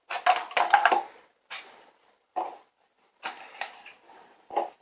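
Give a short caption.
Paper cups being picked up, set down and stacked one-handed on a wooden table.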